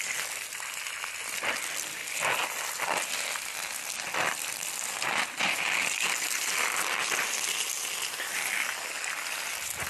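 Stream of water from a hose pipe splashing onto strawberry leaves and plastic mulch film: a steady hiss with irregular louder splashes.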